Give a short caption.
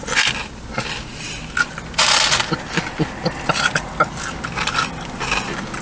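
Crispy fried batter bits ('crunchies') being bitten and chewed close to the microphone.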